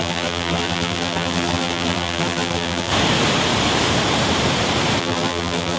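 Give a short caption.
Waterfall on a small mountain stream, its falling water making a loud, steady rush.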